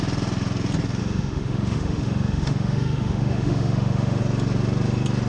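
Riding lawn mower engine running steadily under load as it tows a wagon, with a few sharp knocks scattered through.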